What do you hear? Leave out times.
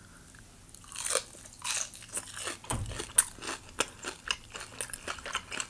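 Close-miked crunching and chewing of batter-fried shrimp.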